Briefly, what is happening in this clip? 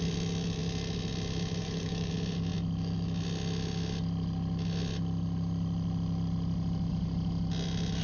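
Small 12 V refrigerator compressor and its cooling fan switching on and running with a steady low hum and buzz, the noise and vibration that the owner is trying to trace.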